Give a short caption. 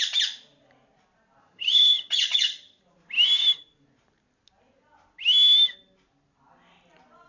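Indian ringneck parakeet whistling: short high whistled notes, in ones, twos and threes.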